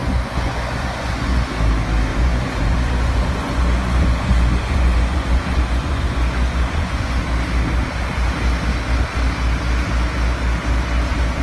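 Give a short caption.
Large tractor diesel engines running steadily at the silage clamp as a trailer tips its load of chopped grass.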